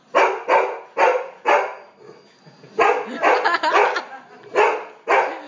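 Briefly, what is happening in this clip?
A dog barking repeatedly at a dog on the TV: about ten loud, sharp barks in quick bunches.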